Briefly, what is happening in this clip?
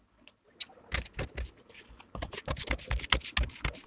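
Large tailoring scissors cutting through a paper pattern sheet.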